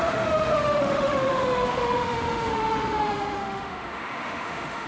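Japanese police car siren in a slow wail: the tone climbs to its peak, then falls slowly and fades out about three and a half seconds in, leaving the noise of road traffic.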